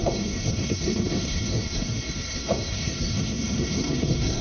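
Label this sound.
waterfall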